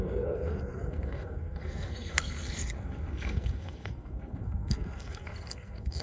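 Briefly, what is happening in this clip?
Wind buffeting the microphone as a steady low rumble, with scattered small clicks and rustles of handling.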